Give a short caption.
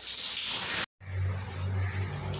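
Shower spray hissing steadily onto a wet cat and tiled floor.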